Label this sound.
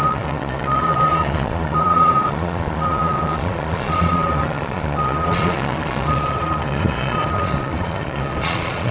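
backup alarm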